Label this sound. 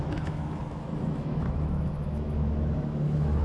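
motor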